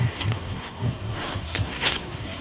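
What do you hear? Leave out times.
Soft swishes of two kali sticks swung through the air in a sinawali weave, mixed with the rustle of feet shifting on dry leaves.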